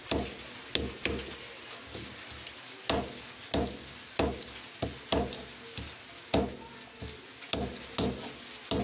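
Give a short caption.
A small knife scraping the scales off a minstrel sweetlips fish on a wooden board, in quick repeated scraping strokes.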